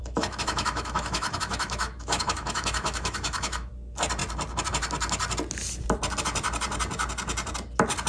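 A coin scraping the latex coating off a scratch-off lottery ticket in fast, repeated back-and-forth strokes. The strokes come in runs of about two seconds, with a brief pause between runs as the coin moves to the next row.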